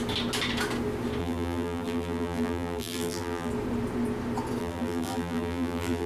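Small clicks and knocks of a plastic cap being worked off a glass fermenting jug by hand, over a steady low hum.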